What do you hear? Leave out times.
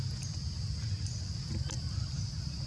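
Steady, shrill insect chorus from the surrounding forest, with a faint pulsing above it, over a low rumble.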